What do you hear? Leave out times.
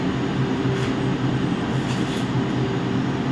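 Hot air rework gun running steadily, its blower giving a continuous hum with a hiss of air, while it heats the solder of a shorted inductor coil to lift it off the board.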